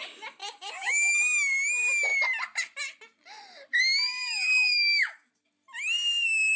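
A toddler's shrill, high-pitched screams, three long ones, the second sliding down in pitch at its end, with short giggles in between: a playful screaming game.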